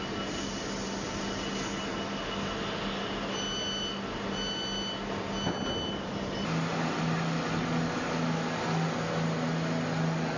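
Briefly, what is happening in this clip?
Class 66 diesel freight locomotives passing: the EMD two-stroke V12 engine drones steadily under a heavy rumble of wheels on rail.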